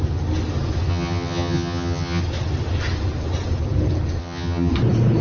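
Pot of pappucharu (lentil stew) boiling on a gas burner: soft scattered bubbling pops over a low steady hum, which swells a little louder near the end.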